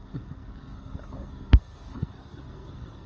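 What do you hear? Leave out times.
A car idling in a steady low rumble, heard from inside the cabin, with several sharp knocks or clicks scattered through.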